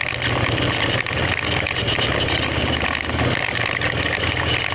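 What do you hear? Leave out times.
Off-road vehicle's engine running steadily as it drives over a rough gravel trail, with constant noise of tyres on gravel and small rattles and jolts throughout.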